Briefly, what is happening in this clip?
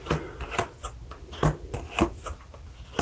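Playing-style cards being handled over a tabletop.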